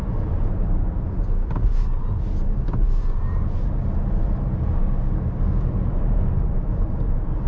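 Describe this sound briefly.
A 2023 Tesla Model S Long Range, a dual-motor electric car, driving at a steady pace. With no engine note, what is heard is the even, low rumble of tyres on the road.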